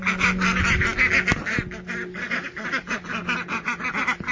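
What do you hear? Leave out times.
A small flock of Indian Runner ducks quacking steadily while they eat scattered feed, with many short clicks through the calls.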